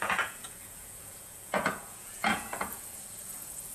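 Kitchenware knocking and clinking against a cooking pan in three short bursts, the loudest about two and a half seconds in.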